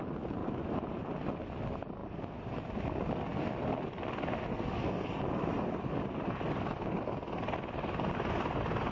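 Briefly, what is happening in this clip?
Eurocopter AS350B3 Ecureuil helicopter running and hovering, a steady loud mix of single-turbine whine and rotor noise.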